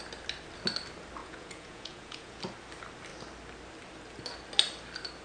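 Two small dogs licking ice cream from a metal spoon and a small glass: scattered wet licks and tongue smacks, with sharp clicks of the spoon against the glass. The loudest click comes about four and a half seconds in.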